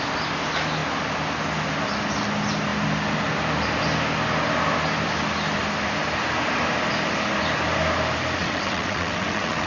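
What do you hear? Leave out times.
Steady outdoor background noise like distant traffic.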